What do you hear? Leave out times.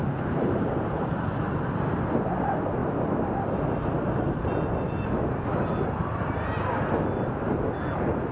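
Steady rush of wind and road noise from a moving motorbike in dense city traffic, with engines all around.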